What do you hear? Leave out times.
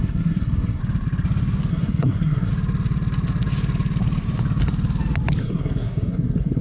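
Boat's outboard motor running steadily with a low hum.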